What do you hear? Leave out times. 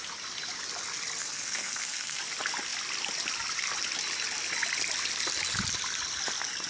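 Shallow mountain stream trickling over and between rocks.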